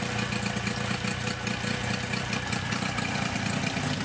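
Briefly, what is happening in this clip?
Nissan 8 hp two-stroke long-shaft outboard motor running steadily.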